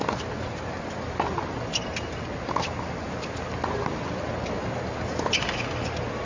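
Tennis ball struck back and forth in a rally on a hard court: sharp racket hits and bounces about every second or so, with a couple of short high shoe squeaks, over a steady low background hum.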